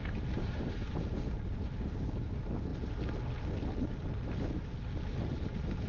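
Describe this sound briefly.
Wind buffeting the microphone of a bicycle-mounted camera, over the steady rumble of the bike's tyres rolling on a gravel road.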